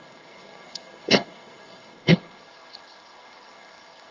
Soundscapes > Urban
Tokyo - Sakurayama shrine
Ambience Recording from Sakurayama Shrine in central Tokyo. 15/1/2025
Ambience, tokyo, shrine, quiet, peaceful, fieldrecording